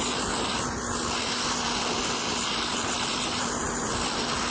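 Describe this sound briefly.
Oxy-acetylene brazing torch burning with a steady rushing hiss while brazing a copper joint on a condenser coil.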